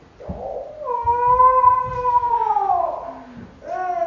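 A performer's long wailing cry, held for about three seconds from about half a second in, sliding down in pitch near the end.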